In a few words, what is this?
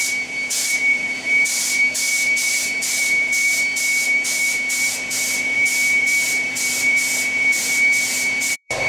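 spray gun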